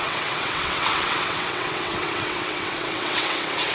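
Steady hum of a distant engine under outdoor background noise.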